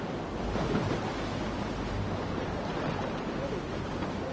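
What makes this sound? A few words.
river rapid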